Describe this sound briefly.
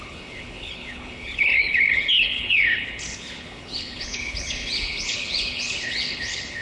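Songbirds singing in the trees.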